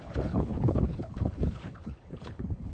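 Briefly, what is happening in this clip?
Choppy sea water slapping and lapping against a floating layout blind's hull, with wind buffeting the microphone; the water noise swells and eases irregularly, with a couple of brief sharp knocks.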